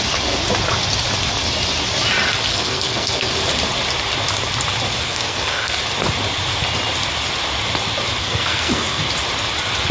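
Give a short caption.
Heavy rain falling steadily, an even hiss with many individual drops ticking sharply.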